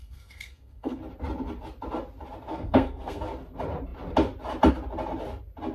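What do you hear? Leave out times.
Parts and their packaging being handled and pulled out of a large model airplane fuselage.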